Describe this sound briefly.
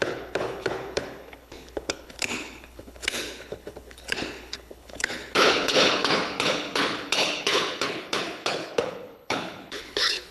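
Wooden shoe pegs being driven into a leather boot insole.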